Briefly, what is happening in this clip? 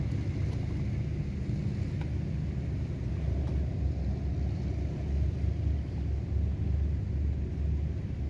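Steady low rumble of many motorboat engines running across the lake, mixed with wind buffeting the microphone.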